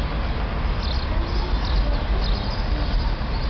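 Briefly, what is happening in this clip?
Outdoor ambience.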